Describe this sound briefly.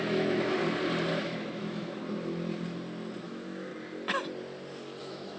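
An engine idling steadily.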